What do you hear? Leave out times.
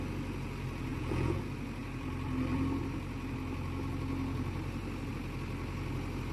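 JCB 3DX backhoe loader's diesel engine running steadily near idle.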